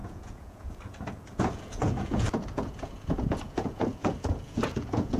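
Footsteps thudding down wooden deck stairs: a quick, uneven run of knocks at about four a second, starting a little under one and a half seconds in.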